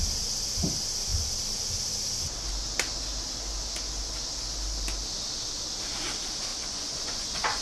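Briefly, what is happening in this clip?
Insects, crickets or similar, chirring steadily in a high, continuous band, with a few light clicks scattered through.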